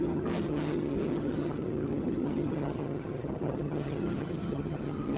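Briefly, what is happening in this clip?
Hong Kong double-decker electric tram running along its street rails, heard on board.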